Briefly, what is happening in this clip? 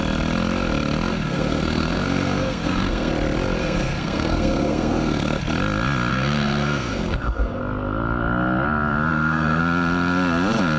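Dirt bike engine being ridden through snow, revving up and down over and over as the throttle opens and closes and the gears change.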